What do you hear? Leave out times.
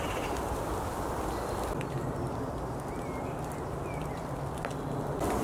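Woodland ambience.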